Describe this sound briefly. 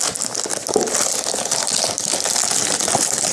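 Plastic shrink-wrap crinkling and tearing as it is pulled off a cardboard trading-card box.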